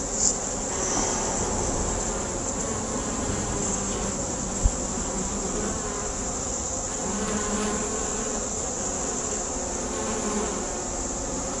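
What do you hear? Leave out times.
Honeybees buzzing in flight at a hive entrance, a faint hum that wavers in pitch as single bees pass close to the microphone.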